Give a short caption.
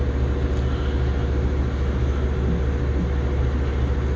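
A steady low machine hum.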